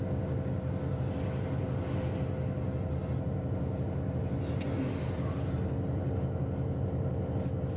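Engine and road noise of a moving vehicle, heard from on board: a steady, loud drone with a constant hum running through it.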